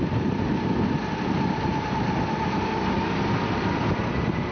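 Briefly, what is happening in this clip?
Racing kart engine heard from the driver's seat, running hard with its pitch drifting up and down through the corners.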